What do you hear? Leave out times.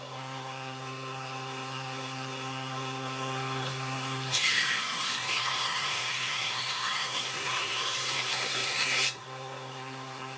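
Hitachi A-1500A 3-in-1 woodworking machine running, its motor humming steadily while boards feed through the planer in two long spells of loud cutting noise.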